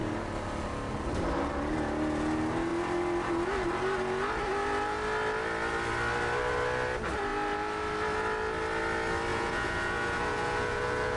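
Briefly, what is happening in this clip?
Holden HQ Monaro race car's V8 engine heard from inside the cabin at racing speed.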